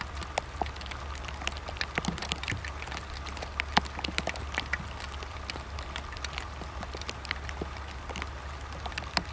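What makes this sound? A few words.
clicks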